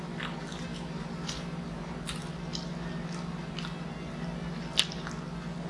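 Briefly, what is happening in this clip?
Close-miked mouth sounds of a person chewing and biting pizza: soft scattered clicks and smacks.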